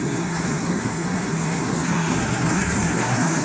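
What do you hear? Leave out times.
Iseki rice combine harvester running steadily while cutting standing rice, its engine giving a continuous even drone.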